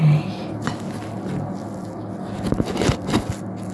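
Smartphone being handled and turned by hand right at its microphone: rubbing from fingers on the phone and a few sharp taps and knocks. The knocks cluster near the end, over a steady low hum.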